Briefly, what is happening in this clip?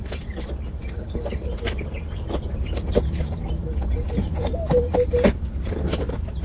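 Outdoor ambience: birds chirping now and then over a low rumble, with scattered clicks and knocks of someone working around a pickup truck's bed.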